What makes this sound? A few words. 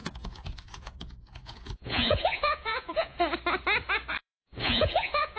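keyboard typing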